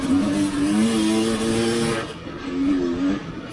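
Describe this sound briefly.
Enduro dirt bike engine revving up and down while ridden, its pitch rising and falling with throttle and gear changes.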